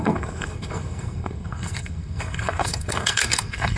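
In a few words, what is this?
shotgun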